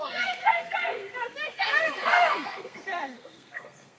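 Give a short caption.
Boys' voices shouting and calling out during a backyard wiffle ball game, coming and going in bursts, with a few sharp knocks in between.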